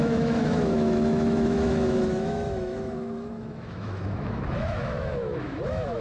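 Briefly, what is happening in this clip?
Armattan Rooster 5-inch FPV quadcopter's brushless motors and tri-blade props whining.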